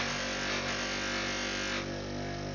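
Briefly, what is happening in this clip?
Pro-Max bench polisher running steadily with a hum, a cotton buffing mop spinning on its shaft, while a steel sledgehammer head is pressed against the wheel for the final polish with green compound.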